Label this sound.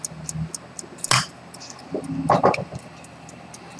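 pocket watch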